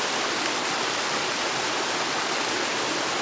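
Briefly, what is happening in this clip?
Small waterfall spilling over rocks into a shallow pool: a steady rushing and splashing of water.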